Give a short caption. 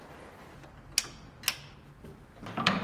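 A metal window catch and wooden sash worked by hand.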